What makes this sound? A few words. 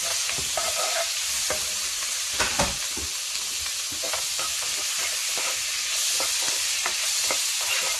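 frying food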